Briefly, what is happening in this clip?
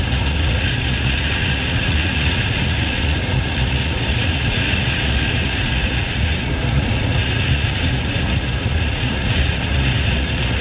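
Suzuki GN 125's single-cylinder four-stroke engine running hard on the highway, pulling toward top speed.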